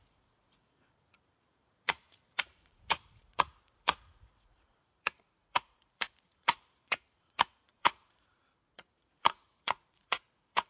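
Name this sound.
hatchet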